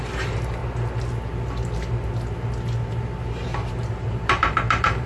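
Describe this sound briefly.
Cooking utensils stirring and scraping chopped mutton liver in a frying pan over a steady low hum.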